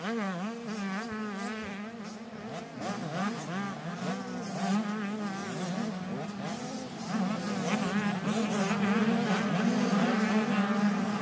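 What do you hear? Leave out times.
Several 85cc two-stroke motocross bikes revving hard through a corner, their engine notes rising and falling as the riders shift and accelerate.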